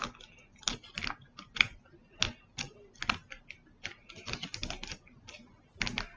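Foil wrapper of a Pokémon TCG booster pack crinkling and tearing as it is worked open by hand: irregular crackles and clicks.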